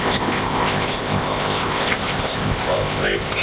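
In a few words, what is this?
sailboat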